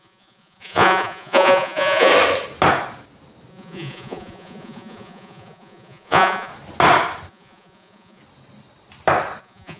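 Metal spoon knocking and pressing against a plastic tub while mashing cooked sweet potato: a quick cluster of knocks about a second in, two more around six to seven seconds, and two near the end, with soft scraping between.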